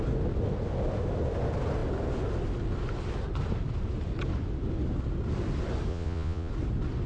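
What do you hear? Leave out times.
Wind buffeting the microphone as a skier descends at speed, with skis hissing and scraping over firm, chopped-up snow.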